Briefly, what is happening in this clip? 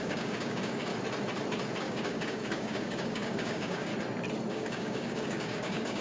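Wire whisk beating lime custard in a stainless steel bowl set in a bowl of ice: a fast, steady clatter of metal wires against the metal bowl as the cooked custard is chilled.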